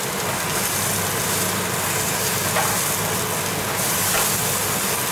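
Veal chop sizzling on the hot wire grate of a Severin PG 8545 electric steak grill while metal tongs turn it, with a couple of light clicks of the tongs on the grate, over a steady hum.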